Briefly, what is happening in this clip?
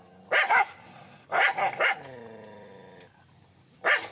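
Angry dog barking through a wire cage at another dog: about eight loud, sharp barks in short clusters of one to three, with a low steady growl held in between.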